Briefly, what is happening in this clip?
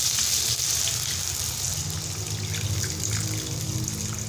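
Water poured in a steady stream from a jug into a hot wok of prawn heads frying in oil; the sizzling hiss fades away as the water covers the oil.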